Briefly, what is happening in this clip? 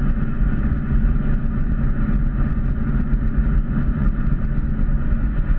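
Ford Mustang's engine and tyre noise heard from inside the cabin while cruising steadily at highway speed, an unchanging low engine note under road noise.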